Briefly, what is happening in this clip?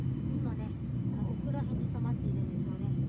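Steady running rumble heard inside the passenger cabin of a JR West Thunderbird limited express electric train on the move, with a faint steady high tone above it.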